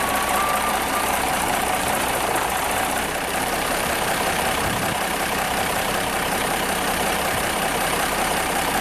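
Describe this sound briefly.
John Deere 6030 tractor's six-cylinder diesel engine running steadily at low speed under load while it moves a dead forklift. A thin wavering whine rides over the engine for the first two-thirds.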